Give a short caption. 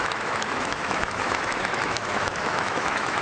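Audience applause: many hands clapping steadily in a reverberant hall after a choral performance.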